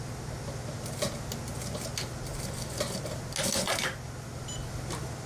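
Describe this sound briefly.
Light clicks and knocks as fabric is worked under an industrial sewing machine's presser foot.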